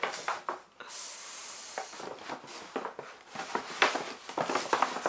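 Plastic bag being handled and crumpled: a steady hiss about a second in, then quick crinkling and crackling.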